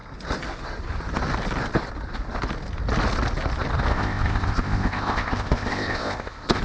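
Orbea Rallon enduro mountain bike descending a dry, rocky dirt trail at speed: tyres rolling over dirt and stones with the chain and frame rattling over the bumps, and wind buffeting the camera microphone. It gets louder from about three seconds in.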